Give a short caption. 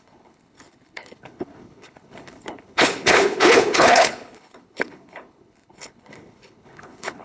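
Impact wrench hammering in short bursts, spinning out the 15mm bolts that hold the front axle shaft to the differential. Four bursts with pauses between them.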